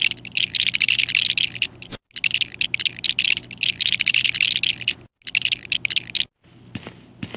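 Rapid clatter of plastic Lego bricks clicking and rattling together, the sound of bricks being built up. It comes in three dense bursts that break off suddenly, then a few sparser, quieter clicks near the end.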